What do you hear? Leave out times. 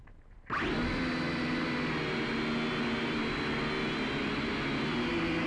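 Syma X5C toy quadcopter's four small motors and propellers whining steadily, heard close up through its onboard camera, the pitch wavering slightly as the throttle changes.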